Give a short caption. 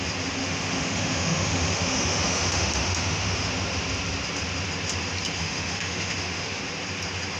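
Spiced water boiling in a steel kadai on a gas stove.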